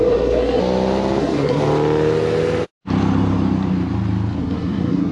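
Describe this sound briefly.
Cars leaving a car show pulling away one after another, their engines and exhausts climbing in pitch as they accelerate, several times over.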